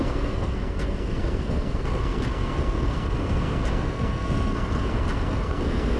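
Steady wind rush on the microphone from riding a KTM 390 Adventure motorcycle at highway speed, with the engine's steady drone underneath.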